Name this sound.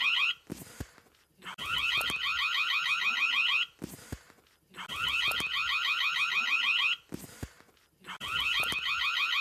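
doorbell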